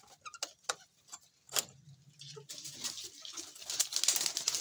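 A few sharp knocks, then domestic pigeons flapping their wings in a loud, dense flutter from about three seconds in, with low cooing underneath.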